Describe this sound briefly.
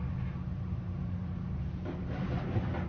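Steady low hum of a kitchen appliance, with a few light knocks and clicks as things are handled, like a cupboard or fridge door being opened and closed.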